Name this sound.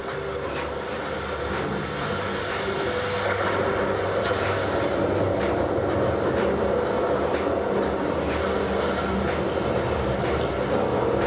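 model train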